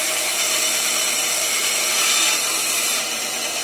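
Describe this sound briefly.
Band saw running steadily and cutting through the wooden handle scales of a knife.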